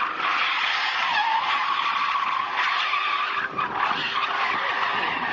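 Car tyres screeching continuously as a sedan slides sideways in a drift, with a brief break in the screech about three and a half seconds in.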